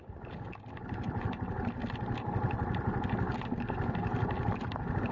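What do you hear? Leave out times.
Trail motorcycle engine running steadily as the bike is ridden along a rough, stony lane.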